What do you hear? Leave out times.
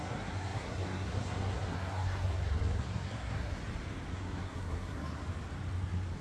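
City street traffic.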